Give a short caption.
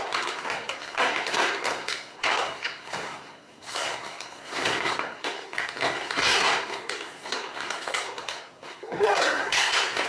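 Latex modelling balloons being twisted and handled, the rubber squeaking and rubbing in short spells.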